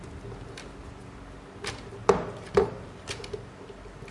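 Sharp clicks and knocks of a pop filter's clamp and gooseneck being handled and fitted onto a desktop microphone's stand base, the two loudest knocks about half a second apart near the middle.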